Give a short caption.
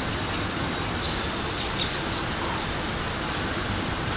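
Steady rush of a forest stream, with songbirds chirping and whistling on and off.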